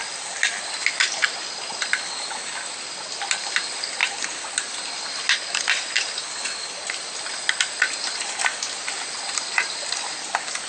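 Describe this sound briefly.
Small screwdriver clicking and scraping against the screws and metal contacts of a plastic electrical socket.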